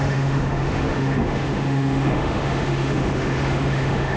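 Boat engine running steadily, a constant low drone with no change in pitch.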